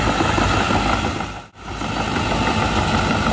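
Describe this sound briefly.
Crawler bulldozer diesel engine running steadily as it pushes soil, a continuous low engine hum.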